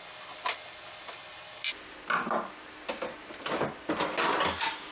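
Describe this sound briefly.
A screwdriver turning out a screw on the back of a slimline PC case, with scattered light clicks and ticks.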